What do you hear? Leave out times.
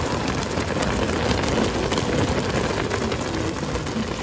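Blackberries in water at a rolling boil in a pot: steady, dense bubbling and popping.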